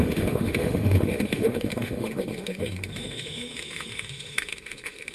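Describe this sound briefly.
Surf and surge washing over a camera in an underwater housing at the waterline: water sloshing and gurgling.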